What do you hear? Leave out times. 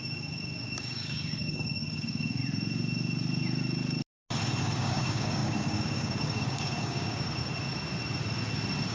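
Outdoor ambience: a steady low rumble under a steady high-pitched whine.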